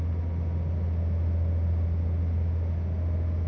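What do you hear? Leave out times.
Steady low drone of a fishing boat's engine, running evenly.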